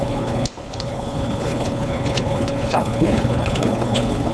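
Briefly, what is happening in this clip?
Plywood 3D-printer frame being handled.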